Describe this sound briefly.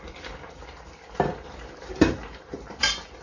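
A few light knocks and clinks of kitchen dishes, a glass bowl and a pan, spaced out with quiet between, as lettuce is tipped and pressed into the pan.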